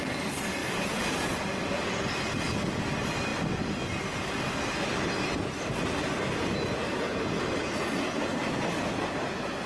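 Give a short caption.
Freight train of autorack cars rolling past at speed: a steady rumble of steel wheels on rail, with repeated clicks as the wheels pass over rail joints.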